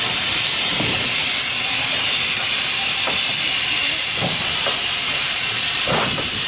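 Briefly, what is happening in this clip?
Steam locomotive, GWR pannier tank No. 9600, hissing steam steadily, with several stronger surges of hiss.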